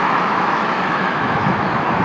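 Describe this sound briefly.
Road traffic on a major road below.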